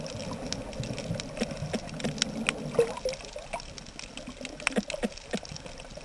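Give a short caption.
Muffled underwater rush of water moving around a waterproof camera.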